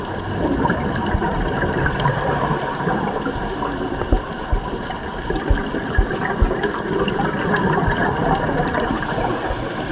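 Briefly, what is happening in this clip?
Underwater sound of a scuba diver breathing through a regulator.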